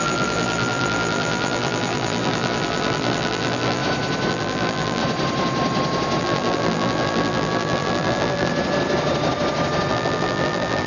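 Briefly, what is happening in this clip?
Helicopter running on the ground before take-off, heard from aboard: a loud, steady engine and rotor noise with thin whines that climb slowly in pitch.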